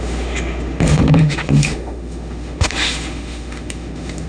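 Handling noise from a phone being picked up off a table: a loud cluster of knocks and bumps about half a second in, then a single sharp click about two and a half seconds in.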